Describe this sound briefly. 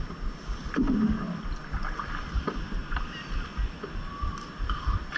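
Canoe being paddled: water splashing and trickling around the paddle and aluminum hull.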